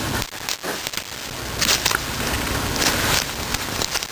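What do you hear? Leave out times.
Clear plastic packaging of an iPod Touch being handled and pulled open by hand: scattered light clicks and short crinkling rustles.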